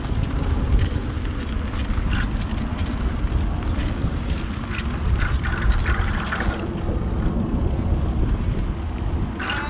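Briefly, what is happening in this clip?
Wind buffeting the microphone of a camera carried on a moving bicycle, a steady low rumble with a few faint clicks.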